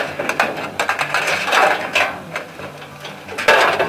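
Dryer wiring harness and its plastic connectors being fed through the sheet-metal top panel of a gas clothes dryer: scattered clicks, rattles and scraping against the metal, with a louder knock near the end.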